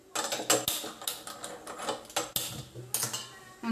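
A gas stove burner being lit, with a run of sharp irregular clicks, and a steel saucepan of water clinking as it is handled and set over the flame.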